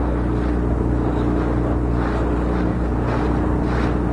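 A boat's motor running steadily under way, with water splashing and slapping against the hull in bursts as the bow meets the chop.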